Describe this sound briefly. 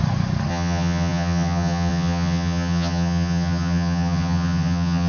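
A motor vehicle engine hums steadily.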